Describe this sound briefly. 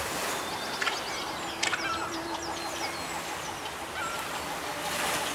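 Small sea waves washing over a rocky shore, with a few short bird calls and several sharp clicks.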